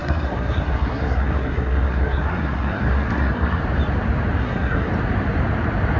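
Steady outdoor background noise with a low rumble, and a bird chirping faintly, one short high note every second or two.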